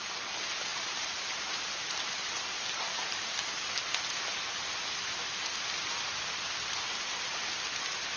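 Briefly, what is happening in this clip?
Heavy rain falling steadily: a dense, even hiss with scattered taps of single drops.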